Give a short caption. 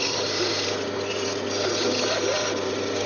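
Benchtop bandsaw running with its blade cutting through a thick wooden block: a steady motor hum under a rough, rasping cutting noise that eases off briefly now and then as the block is fed and turned.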